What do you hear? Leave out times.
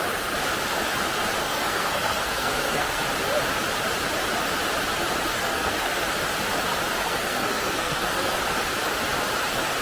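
Waterfall pouring over a rock slab into a pool: a steady, even rush of water.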